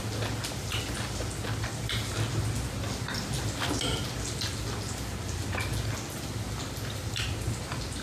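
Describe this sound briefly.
Soft eating sounds: chewing and mouth clicks, with a fork now and then clicking against a plate.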